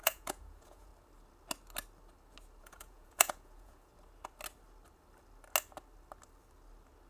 Sound effects > Objects / House appliances
MECHLtch-Blue Snowball Microphone, MCU Jewerly Box, Unlatch, Latch Nicholas Judy TDC
A jewelry box unlatching and latching.
Blue-brand, Blue-Snowball, foley, jewelry-box, latch, unlatch